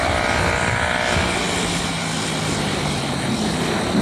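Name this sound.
model airplane engine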